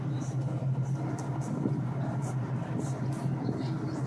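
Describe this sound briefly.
Car ferry's diesel engines running with a steady low drone, heard from the open car deck as the boat comes in to dock.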